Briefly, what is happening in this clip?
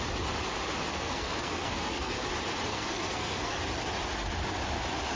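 Shallow river rushing steadily over a rocky bed through small rapids, with some wind rumble on the microphone.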